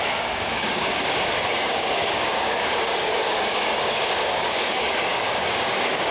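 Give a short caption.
Passenger express train's coaches passing at speed, a steady rush of wheel-on-rail noise.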